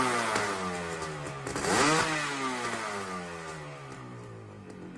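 Yamaha RD350's air-cooled two-stroke parallel-twin engine revved twice, about two seconds apart. Each time the revs fall slowly back.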